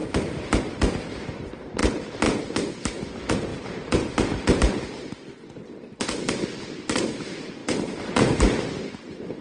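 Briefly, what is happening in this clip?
Fireworks display: a rapid, near-continuous string of bangs and crackles from rising comets and bursting aerial shells.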